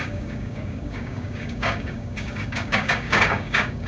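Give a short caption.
Fingertips patting and rubbing product into the skin of the face.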